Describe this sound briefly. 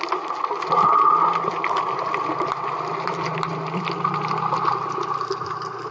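Muffled underwater water noise from snorkelling: a steady rushing and gurgling.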